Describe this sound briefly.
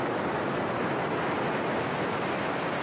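Ocean surf washing onto the shore as a steady rush of noise, swelling a little louder a couple of times.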